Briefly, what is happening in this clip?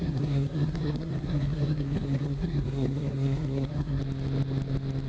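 Weight-shift control trike's engine and pusher propeller running steadily in flight: a constant drone with a strong low hum that holds one pitch throughout.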